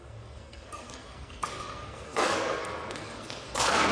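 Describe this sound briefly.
Badminton rackets hitting the shuttlecock in a rally.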